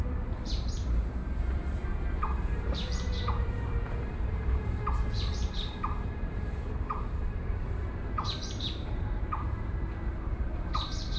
Sitting in the park, Birdsong, Insects sound, Frogs sound, Aircraft flying through
Binaural recordings